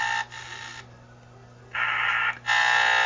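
SI4732 pocket all-band radio's small speaker giving short bursts of buzzy static that cut in and out several times as it switches bands and retunes, with no station coming through.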